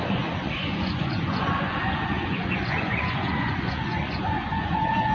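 A rooster crowing faintly, with long drawn-out calls starting about one and a half seconds in, over steady outdoor background noise.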